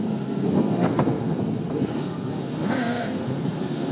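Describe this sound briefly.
Several motorcycle engines revving up and down as riders pull wheelies and circle, their pitch repeatedly climbing and dropping over the steady drone of other bikes.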